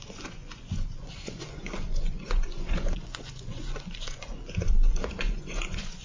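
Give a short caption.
Close-miked biting and chewing of crisp choux pastry from a strawberry cream puff: repeated sharp crunches and crackles of the baked shell between softer chewing.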